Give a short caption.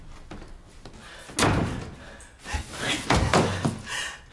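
A door slamming shut, among a series of sharp thuds and knocks in a room.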